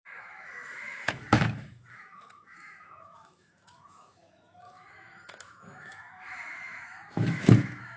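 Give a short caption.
Crows cawing repeatedly in the background, with a few sharp metal clicks and knocks as an air compressor's piston and piston rings are handled and worked off.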